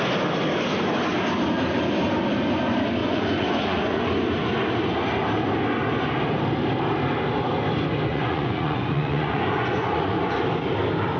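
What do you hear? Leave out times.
Airbus A320's twin jet engines at takeoff thrust as the airliner climbs out.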